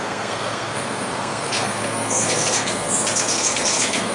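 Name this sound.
hummingbird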